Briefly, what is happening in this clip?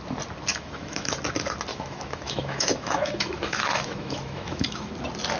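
Two people biting and chewing crispy deep-fried pork knuckle skin, close up: irregular sharp crunches among steady chewing.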